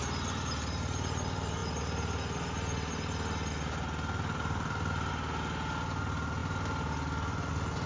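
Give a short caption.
Snowblower engine running steadily at idle.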